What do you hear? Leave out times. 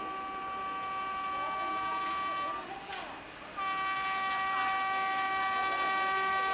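Indian Railways locomotive horn sounding two long blasts, a steady chord of several tones.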